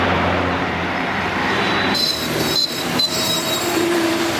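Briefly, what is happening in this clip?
Busy street traffic: engines of passing buses and cars.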